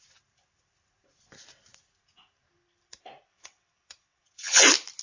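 Clear plastic wrap on a rolled-up desk mat being picked at and then torn off: a few faint clicks and rustles, then a loud tearing, crinkling burst starting about four seconds in.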